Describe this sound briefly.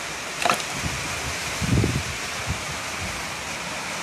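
Water pouring and splashing steadily onto a phone in a plastic container, with a few dull handling bumps and a click.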